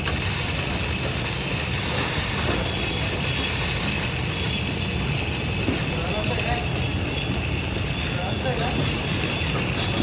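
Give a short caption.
Butane gas burner of a handheld thermal fogger running steadily as the machine warms up before fogging: an even rumble and hiss with a faint high whistle.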